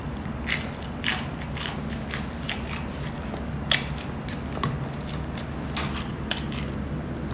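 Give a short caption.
Close-miked sounds of a person chewing and biting food, with irregular small crunchy clicks, over a steady low hum.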